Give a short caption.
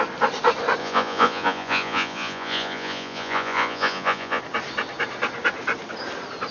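Quick, even panting close by from a golden retriever holding a tennis ball in its mouth.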